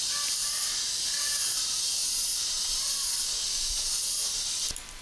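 Steady high-pitched hiss of background noise with a few faint short chirps, cutting off suddenly near the end.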